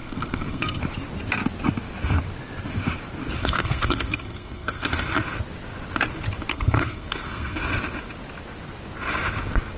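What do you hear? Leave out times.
Handling noise in a small fishing boat with a caught largemouth bass: irregular clicks, knocks and short bursts of rustling, with a few sharp knocks standing out.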